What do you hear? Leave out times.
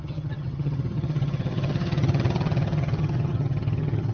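A motor scooter's small engine passing close by.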